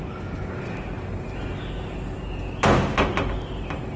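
A single loud bang about three seconds in, followed quickly by two or three quieter knocks, over a steady low background hum.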